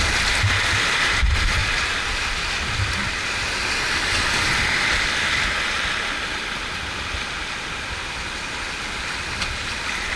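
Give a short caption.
Rushing whitewater of a steep rocky creek run in a kayak, the rush swelling and fading through the rapids.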